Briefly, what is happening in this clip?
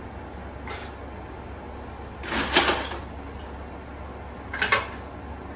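Metal kitchen tongs clattering against plastic coolers and a stockpot as crabs are lifted out and dropped into the pot.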